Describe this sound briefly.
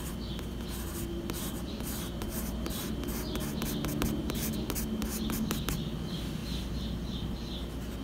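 Graphite pencil scratching on sketchbook paper in runs of quick, short hatching strokes, with a few longer rubbing strokes between them.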